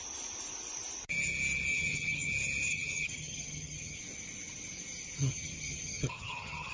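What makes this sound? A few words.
insects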